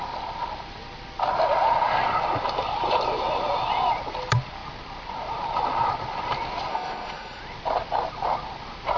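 Electric motor and gears of a radio-controlled scale trail truck whining in bursts as it crawls over loose river gravel, with a single sharp click about four and a half seconds in.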